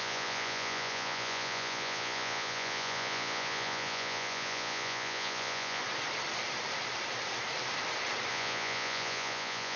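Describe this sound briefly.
Heavy rain pouring steadily onto a concrete yard.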